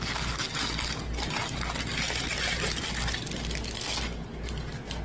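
Small plastic bags of diamond-painting drills crinkling and rustling as they are handled over a plastic-covered canvas, with many small clicks; it quietens after about four seconds.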